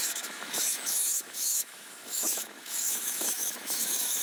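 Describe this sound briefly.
Hand scraping strokes inside the intake port of a Yamaha RX135 two-stroke cylinder, as the port is worked by hand.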